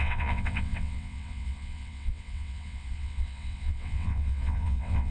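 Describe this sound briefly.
1991 Range Rover Classic's V8 running at low speed as the truck crawls over a rocky off-road trail: a steady low rumble with scattered sharp knocks and rattles.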